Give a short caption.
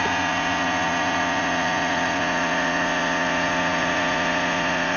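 Philips PerfectDraft beer tap's Peltier cooling unit running after a capacitor repair.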